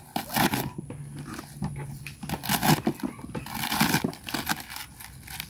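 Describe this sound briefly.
Large knife slicing through crisp bitter mustard green stalks and leaves on a plastic cutting board: an irregular run of crunchy cuts and sharp knocks of the blade on the board.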